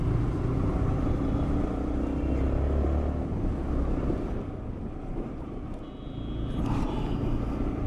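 Yamaha R15 V3 motorcycle running on the road: a steady engine and road rumble. A short faint high whine comes in about six seconds in.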